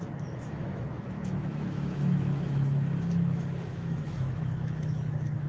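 A low, steady motor hum like a vehicle engine running, growing louder about one and a half seconds in and easing off near the end, with a few faint clicks over it.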